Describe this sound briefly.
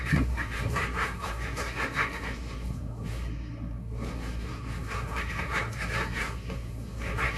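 Kitchen knife sawing through a raw salmon fillet on a wooden cutting board, in quick back-and-forth scraping strokes.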